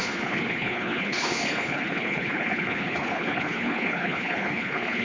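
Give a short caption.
Automatic car wash tunnel running: high-pressure spray arches hissing water with the steady drone of its pumps and machinery, heard through the viewing-room glass.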